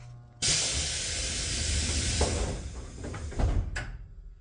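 Sudden loud hiss of compressed air being let out on a Tobu 8000-series electric train, starting about half a second in and lasting about three seconds, ending with a low thud and a click.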